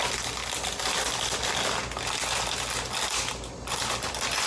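Plastic wrapper of an instant ramen noodle packet crinkling and rustling as it is handled and torn open, with a few sharper crackles.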